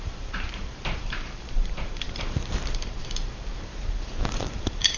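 Hand tube-flaring tool being handled and clamped onto a 1/4 inch hydraulic hard line: scattered small metal clicks and scrapes, with a few sharp metallic ticks near the end.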